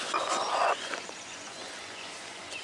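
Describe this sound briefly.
Primus Lite+ cook set being unpacked from its fabric pouch: light clicks and knocks of the pot, lid and metal cup.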